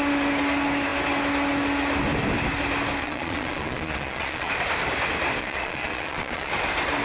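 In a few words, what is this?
train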